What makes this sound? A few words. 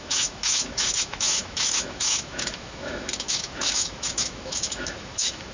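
cutting tool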